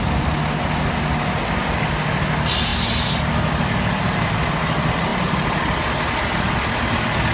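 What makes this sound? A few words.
fire truck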